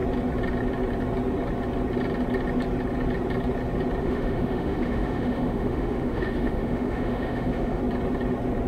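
Steady mechanical hum with a few steady tones, from electric stirring hot plates running with their magnetic stirrers spinning.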